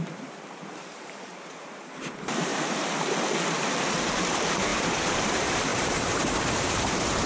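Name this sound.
river rapid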